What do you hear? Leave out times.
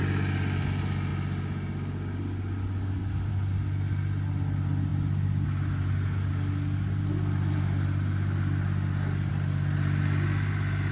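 A vehicle engine running steadily, its pitch shifting a little a few times.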